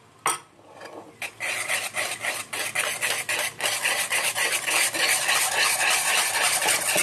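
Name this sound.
whisk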